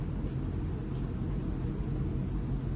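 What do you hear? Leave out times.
Diesel excavator engines running steadily, a low rumble.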